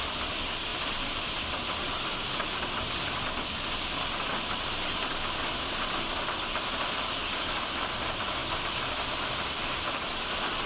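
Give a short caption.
A huge winter flock of bramblings, thousands of birds calling and moving at once, blending into a steady wash of sound in which no single call stands out.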